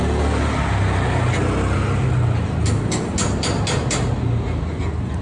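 Steady low rumble of a running vehicle, like traffic. About halfway through comes a quick run of about six sharp clicks.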